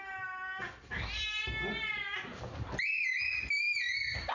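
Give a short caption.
A domestic cat yowling a warning in three long, drawn-out wails that bend in pitch.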